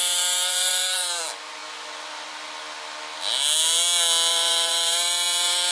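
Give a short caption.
Hand engraver's handpiece buzzing in about seven separate runs as the graver cuts wave patterns into a mild steel sword guard. The pitch rises as each run starts and drops as it stops.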